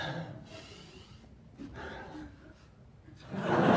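Wordless human vocal sounds, then a loud rushing burst of noise about a second long near the end.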